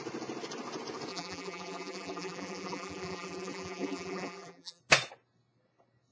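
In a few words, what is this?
serger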